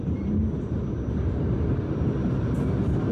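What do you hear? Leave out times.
R46 subway train running at speed: a steady low rumble, with the wheels clacking sharply over rail joints a few times.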